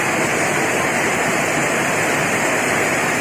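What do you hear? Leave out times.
Heavy downpour of rain falling steadily and evenly, with no breaks or thunder claps.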